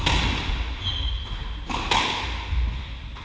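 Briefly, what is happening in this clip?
Squash rally.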